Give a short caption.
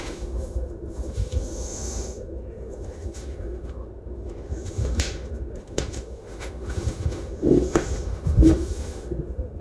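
Paper rustling and handling as coloring book pages are turned, with soft rustles and a few light clicks and knocks.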